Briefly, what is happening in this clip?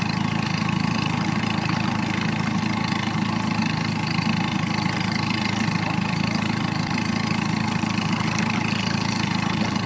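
A small boat's outboard motor idling steadily, an even, unchanging engine hum.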